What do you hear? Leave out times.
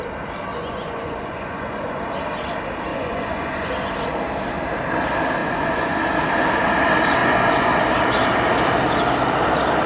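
Twin-engine Boeing 767-400ER airliner on approach.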